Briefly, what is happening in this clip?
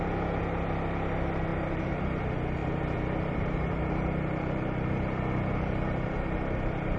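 Honda scooter engine running steadily at a constant low speed while riding, a continuous even hum.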